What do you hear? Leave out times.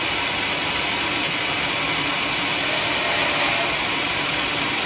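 Homemade band sawmill blade cutting lengthwise through an old coconut log, a steady sawing noise.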